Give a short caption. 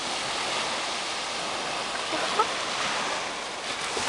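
Ocean surf washing onto a sandy beach, a steady rush of breaking waves.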